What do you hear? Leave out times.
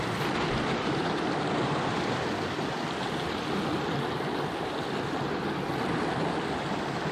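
Shallow rocky mountain stream running over stones and small cascades: a steady rush of water.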